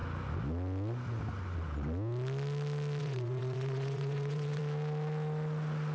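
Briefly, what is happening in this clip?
Honda CR-Z Mugen RZ's 1.5-litre four-cylinder engine and exhaust under way: a steady note.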